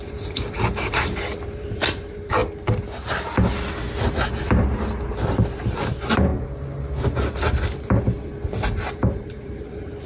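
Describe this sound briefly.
Food-prep handling: irregular knocks, clatters and scraping of utensils against wood and cookware.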